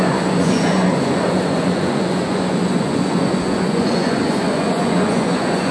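Steady rushing background noise with a constant low hum, the ambient din of an indoor show-jumping arena.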